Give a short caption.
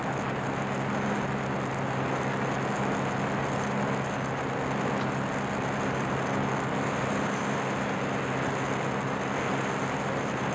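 Sea-Doo Spark 90 HO ACE jet ski's three-cylinder engine running steadily at speed, a constant drone under wind and spray rushing past the microphone.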